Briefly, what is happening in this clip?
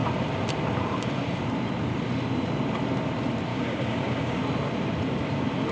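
An engine running steadily at idle.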